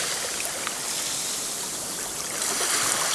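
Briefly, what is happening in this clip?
Gentle waves lapping a rocky shore.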